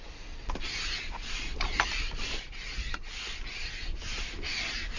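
Hand pump inflating an inflatable stand-up paddleboard: quick, even push-pull strokes, each a rasping whoosh of air, about two to three a second, with wind rumbling on the microphone underneath.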